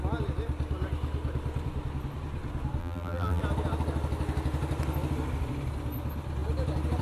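Royal Enfield Bullet Standard 350's single-cylinder engine running at low revs, a steady rapid beat, as the bike rolls slowly and sits idling.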